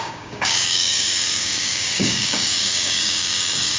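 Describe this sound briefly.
Electric tattoo machine buzzing steadily as it needles ink into skin.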